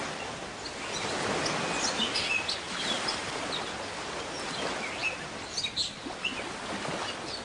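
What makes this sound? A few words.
waves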